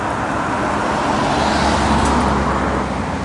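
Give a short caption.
Road traffic passing.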